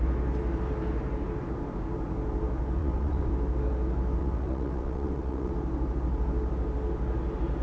the city, the country & me: april 19, 2011
19 April 2011, ~01:00